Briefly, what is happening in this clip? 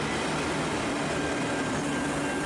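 V/Line VLocity diesel multiple unit passing close by.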